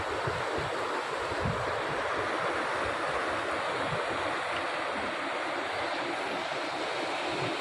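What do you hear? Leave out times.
Kunhar River rapids rushing over boulders: a steady, unbroken sound of white water.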